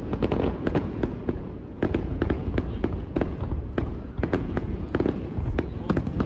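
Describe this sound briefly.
Fireworks display: aerial shells bursting in rapid, overlapping succession, a dense barrage of bangs and crackle.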